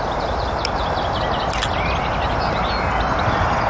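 Small birds chirping faintly over a steady outdoor rush with a low rumble. A sharp click about a second in and two more close together just under two seconds in.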